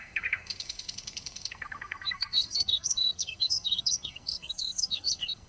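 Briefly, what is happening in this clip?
Small birds chirping and trilling in quick, repeated high phrases, with a few buzzier calls mixed in.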